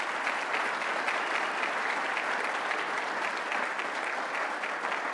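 Audience applauding: many hands clapping in a steady, dense patter that eases off near the end.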